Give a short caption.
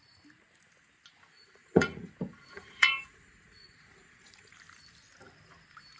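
A hand squelching and mixing a wet flour batter with sliced onions in an enamel basin.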